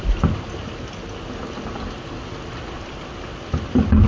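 Distant aerial firework shells bursting: a pair of booms just after the start, then a louder cluster of booms about four seconds in. Under them, a steady hiss of falling rain.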